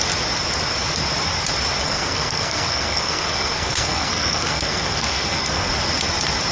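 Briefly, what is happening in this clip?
Campfire crackling with scattered sharp pops, over a steady hiss, while crickets keep up a constant high trill.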